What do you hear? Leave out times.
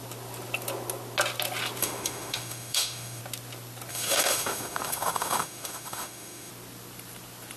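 Parrotlet bathing in a plastic clip-on bird bath: scattered sharp splashes and patters of water.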